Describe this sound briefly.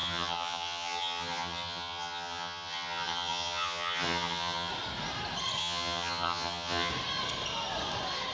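Basketball game sounds in a gym: the ball dribbling on a hardwood court under constant shouting and chatter from players and spectators.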